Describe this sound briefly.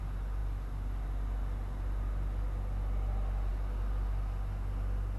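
Steady low rumble of idling diesel semi trucks in a parking lot, with no other sound standing out.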